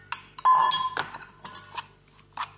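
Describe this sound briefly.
A metal spoon clinking and scraping against a ceramic plate while mixing a wet gram-flour paste.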